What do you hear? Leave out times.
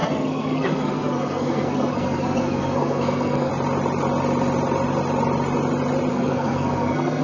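Diesel engines of a JCB 3DX backhoe loader and a farm tractor running steadily at low revs, a constant drone.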